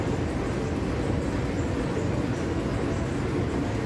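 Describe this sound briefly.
Large vintage multi-cylinder vertical stationary diesel engine running steadily, a dense, even mechanical beat.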